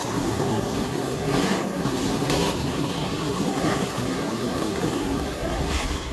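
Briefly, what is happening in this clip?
Handheld gas torch burning with a loud, steady rushing noise as its flame lights charcoal and kindling in a fire bowl.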